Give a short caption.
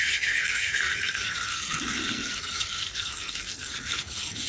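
Water being poured into a small water dish: a thin steady trickle that slowly grows quieter.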